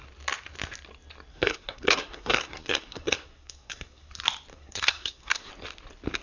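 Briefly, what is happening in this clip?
Close-miked eating sounds: a person chewing a mouthful of food with the mouth closed, a continuous run of irregular wet clicks and crunches, over a low steady hum.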